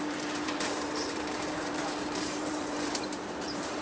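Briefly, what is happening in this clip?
Heavy-duty face lathe running: a steady hum with scattered light clicks and ticks over an even machine noise.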